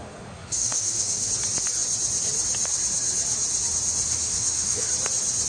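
Steady high-pitched drone of an insect chorus, starting suddenly under a second in, with a few faint clicks beneath it.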